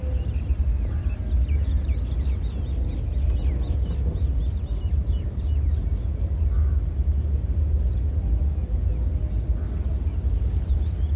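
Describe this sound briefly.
Ford 1910 tractor's three-cylinder diesel engine running steadily, heard as a low rumble.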